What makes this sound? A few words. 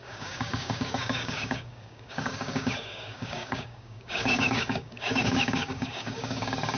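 cordless drill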